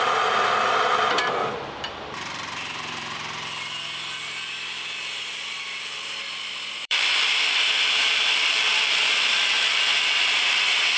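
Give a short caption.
An electric angle grinder grinding steel tubing.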